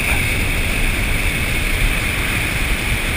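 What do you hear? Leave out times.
Ocean surf breaking and washing up the beach, heard as a steady, even rush of waves.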